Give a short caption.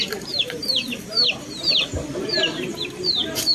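Chickens peeping.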